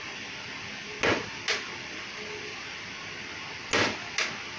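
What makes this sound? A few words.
click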